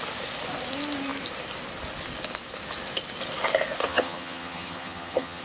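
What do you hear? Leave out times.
A green-pea kochuri deep-frying in hot oil in an iron karahi.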